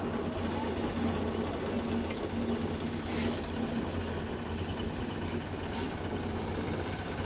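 A small engine running steadily with a low, even hum, typical of the machinery at a concrete slab pour. Two brief faint clinks come about three and a half and six seconds in.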